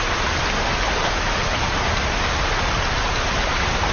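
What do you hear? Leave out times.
Steady, even rushing noise with no pitch or rhythm, a continuous soothing-noise track of the kind played to calm a colicky baby.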